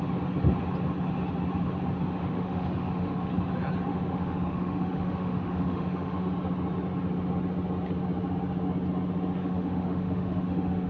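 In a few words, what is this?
ship engine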